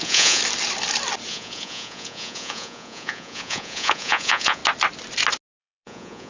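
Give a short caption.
Kitchen food-prep handling sounds.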